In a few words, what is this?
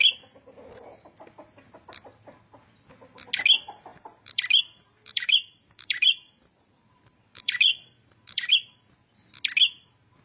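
songbird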